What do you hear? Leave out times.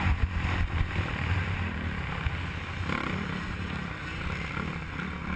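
Motocross dirt bike engine, heard up close, revving hard and easing off over and over as the bike accelerates down straights and backs off for corners and jumps.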